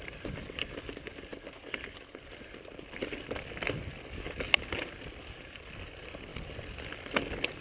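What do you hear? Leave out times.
Mountain bike clattering and rattling over a rough rocky dirt trail, with repeated sharp knocks from the bike and tyres hitting rocks.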